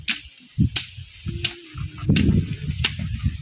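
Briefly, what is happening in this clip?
Gusty low rumble of wind on the microphone.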